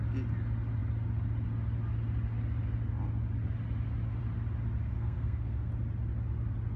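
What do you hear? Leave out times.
Steady low hum of an idling motor, with a few brief murmured words.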